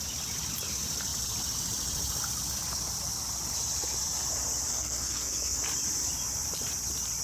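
A steady, high-pitched chorus of insects droning without a break, with a couple of sharp knocks near the end.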